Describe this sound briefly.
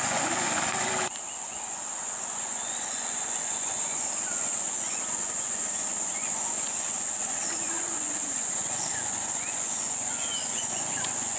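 Steady high-pitched drone of insects from the roadside forest.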